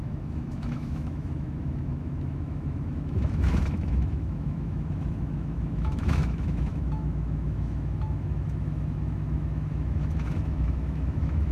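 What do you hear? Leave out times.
Volvo FH 500 truck's 13-litre six-cylinder diesel running steadily on the road with a low rumble.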